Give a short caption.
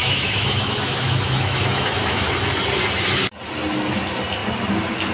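Tel pitha batter deep-frying in hot oil in a karahi.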